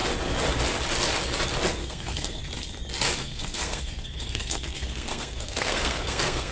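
Clear plastic packaging bag crinkling as it is handled and pulled open by hand.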